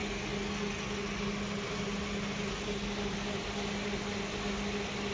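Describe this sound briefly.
Chicken manure fertilizer granulator machinery running: a loud, steady mechanical din with a constant hum.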